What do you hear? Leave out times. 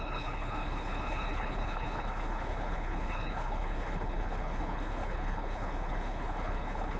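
City traffic heard from a moving bicycle, with a bus running close alongside and giving a steady low rumble.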